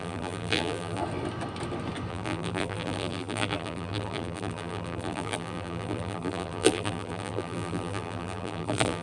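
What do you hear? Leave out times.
Steady background hum and hiss with a faint steady tone, broken by a few light clicks and rustles as thin electrical wires are handled and routed on a control panel.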